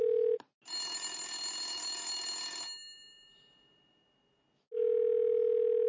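Telephone call sounds: a steady ringback tone that stops just under half a second in, then a bright telephone ring for about two seconds that fades away. The steady tone comes back about four and a half seconds in.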